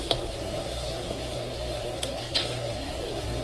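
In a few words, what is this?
computer keyboard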